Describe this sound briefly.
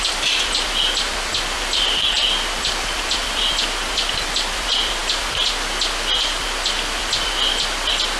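Outdoor ambience at a bird feeder.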